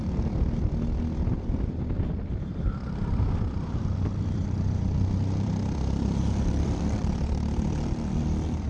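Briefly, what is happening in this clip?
Briggs & Stratton LO206 single-cylinder four-stroke kart engines running at racing speed, heard from a camera mounted on a kart, with the engines of other karts close by.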